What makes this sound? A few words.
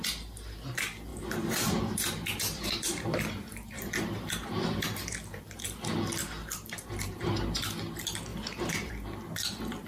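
chewing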